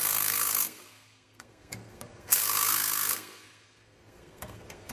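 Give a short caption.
Compact cordless impact driver with a three-quarter-inch socket hammering nuts down onto a safety-chain U-bolt loop, in short runs.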